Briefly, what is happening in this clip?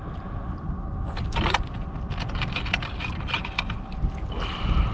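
Long-handled dip net splashing in shallow water as it is pushed along and scooped under a blue crab.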